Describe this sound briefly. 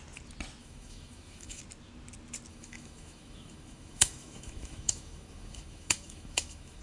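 Handling noise of plastic packaging and earphones: scattered light clicks and taps.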